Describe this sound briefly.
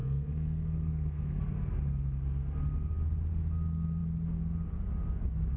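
Backup alarm on construction machinery beeping over and over at a steady pace, over the low, continuous drone of a heavy diesel engine whose pitch shifts slightly as it works.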